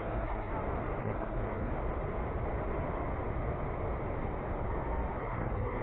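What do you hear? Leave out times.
Steady din of a crowded hall with people chattering, and a model freight train running past along its layout track.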